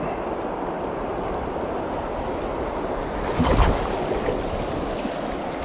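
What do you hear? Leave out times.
Steady rush of a shallow river running over stones around a wader.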